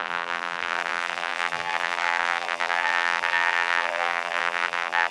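A large audience applauding steadily, a dense patter of many hands clapping. A faint held call rises over it near the middle.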